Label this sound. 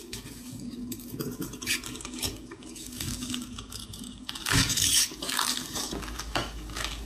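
pry tool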